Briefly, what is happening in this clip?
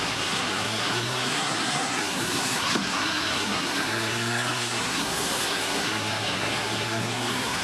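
Diesel engines of heavy lorries running as articulated trucks pull slowly round a roundabout one after another, over steady road traffic noise.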